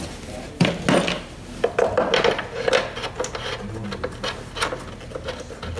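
Plastic timing belt cover being worked back into place on a Volvo five-cylinder engine, knocking and clicking against the engine in a string of sharp hits, loudest between about a half and two and a half seconds in.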